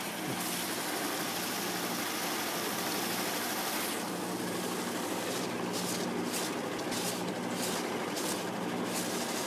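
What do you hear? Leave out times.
Shopsmith-powered homemade belt sander running steadily, its motor driving the sanding belt through a gearbox.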